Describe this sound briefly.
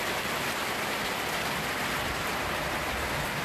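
Rain falling steadily in a thunderstorm, a continuous even hiss.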